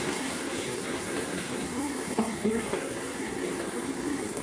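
Bathroom sink tap running with a steady rush of water, with two small knocks of the developing tank or bottle against the sink about two and a half seconds in.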